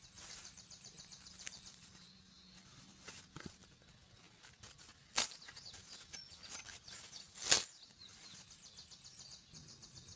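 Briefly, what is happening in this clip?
Card pieces of a 3D puzzle model being handled and pressed into place.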